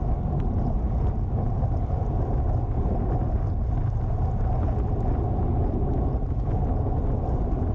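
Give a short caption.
Steady wind rushing and buffeting over the microphone of a camera riding along on a road bicycle in a race, heavy in the low end.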